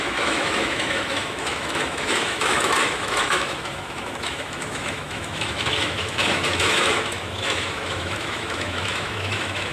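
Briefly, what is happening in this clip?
Metal clicking and rattling as a hand tool works the centre nut of the lower sprocket in a rotary tiller's roller-chain drive case.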